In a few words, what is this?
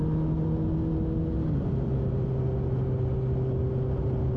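motorcycle engine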